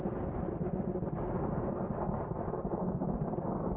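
Loud, steady low rumbling noise, strongest in the bass and fluttering slightly in level, with no clear tone or separate events.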